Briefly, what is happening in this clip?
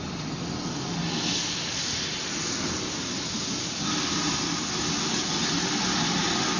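GWR Prairie tank steam locomotive 5199, a 2-6-2 tank engine, approaching with a broad steam hiss that grows steadily louder as it nears.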